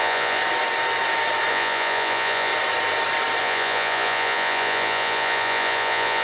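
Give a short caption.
Steady white noise played for sleep and relaxation.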